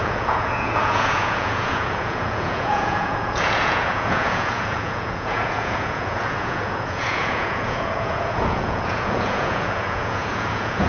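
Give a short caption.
Ice hockey rink during play: a steady hum and hiss of the arena with skates scraping on the ice and the odd clatter of sticks and puck.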